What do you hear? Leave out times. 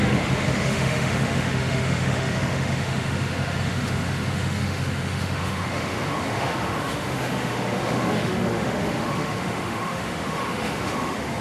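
Road traffic.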